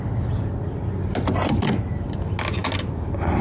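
Metal latch on a wooden chicken coop door rattling and clacking as it is unfastened and the door opened: three short clusters of metallic clicks about a second apart, the last with a low knock.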